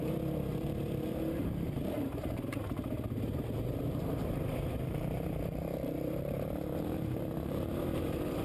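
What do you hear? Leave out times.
Dirt bike engine running under way on a rough trail, its pitch rising and falling over and over as the throttle is worked, with knocks from the bike jolting over rocks.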